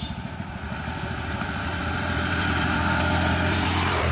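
Auto-rickshaw's small engine driving up close, growing louder to a peak about four seconds in with a rush of passing noise, then dropping away. A sharp click sounds just after the start.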